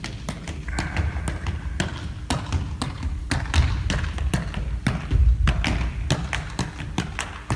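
A football being juggled with the feet: a run of quick, irregular taps as the foot strikes the ball, about two or three a second, over a steady low rumble.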